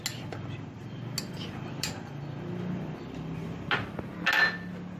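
A steel spoon clinking lightly against a small ceramic bowl, a few scattered clicks, then a louder short clatter about four and a half seconds in.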